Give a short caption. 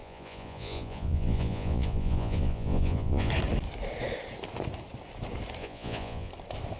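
Boots crunching through deep snow in a steady walking rhythm, several people's steps overlapping, with a low rumble of movement on the microphone.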